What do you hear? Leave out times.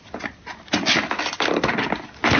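Cardboard box being worked open by hand.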